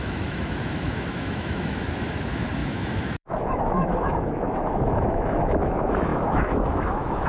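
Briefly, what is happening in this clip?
Wind on the microphone over breaking surf.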